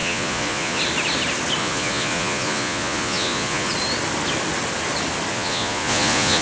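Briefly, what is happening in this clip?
Water running steadily in a garden stream.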